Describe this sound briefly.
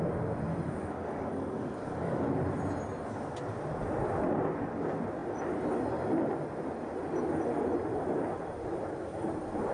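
Jet noise from the Lockheed Martin F-35A Lightning II's single Pratt & Whitney F135 afterburning turbofan during a flying display. It stays loud and shifts in tone as the jet manoeuvres.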